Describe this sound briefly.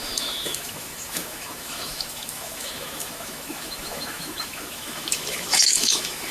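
Kitchen knife slicing through oranges onto a wooden cutting board.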